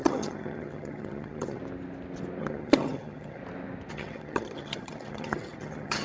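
Tennis rally on a hard court: rackets striking the ball several times, the loudest hits about a second and two and a half seconds in, with lighter shoe scuffs and footsteps between them and a faint steady hum underneath.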